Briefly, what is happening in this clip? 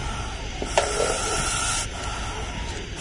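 Juvenile Russell's viper hissing.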